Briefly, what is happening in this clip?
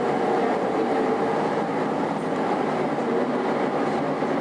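SOR CN 8.5 city bus under way, heard inside the passenger cabin: steady engine, drivetrain and road noise with a whine that shifts slowly in pitch as the speed changes. A short click sounds late on.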